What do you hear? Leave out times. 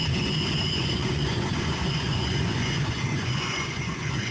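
Zipline trolley pulleys running fast along the steel cable with a rush of wind: a loud whir with a high whine, slowly easing as the rider slows.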